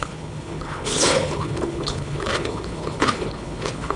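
A person chewing a mouthful of cucumber and dill salad in sour cream, with a few soft, irregular crunches. There is a short click at the very start as the forkful goes in.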